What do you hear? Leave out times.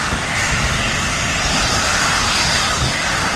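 Turbofan engines of a Fuji Dream Airlines Embraer regional jet running with a steady rush.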